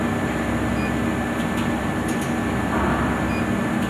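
Steady machinery hum from an extrusion blow molding machine running, with several short high beeps from its touchscreen keypad as timer values are keyed in.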